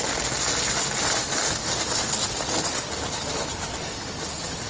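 Whippet puppies scampering and tussling on grass strewn with dry fallen leaves: rustling patter of paws and crackling scuffs, one louder scuff about one and a half seconds in.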